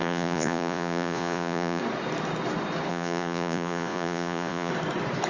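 Two sharp computer mouse clicks about five seconds apart, over a steady background hiss.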